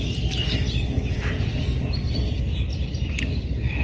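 Open-field ambience with a steady low rumble and faint bird chirps, over light sloshing of hands working through shallow muddy water.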